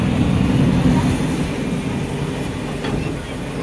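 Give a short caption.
Miniature ride-on railroad train running along its track.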